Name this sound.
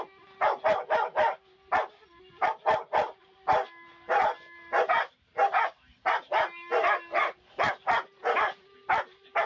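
dog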